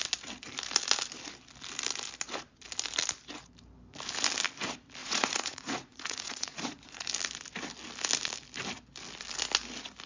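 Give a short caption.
Purple snow fizz slushy slime being stretched and squeezed by hand, crunching and crackling as its bubbles pop, in irregular bursts with brief pauses.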